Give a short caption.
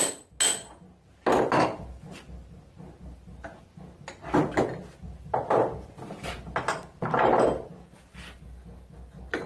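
Sharp metal-on-metal taps with a bright ring, as the wrist pin is knocked out of an antique engine's piston and connecting rod.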